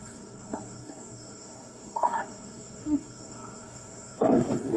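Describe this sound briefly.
Wooden spatula knocking and scraping against a frying pan and a ceramic plate as food is dished up, giving scattered sharp clinks.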